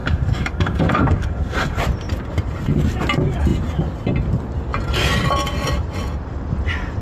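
Building materials being handled during roofing work: irregular hard knocks and clinks.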